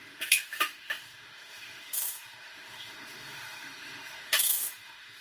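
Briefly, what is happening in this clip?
Scattered small clicks and taps of makeup tools being handled, a brush and a brow pencil.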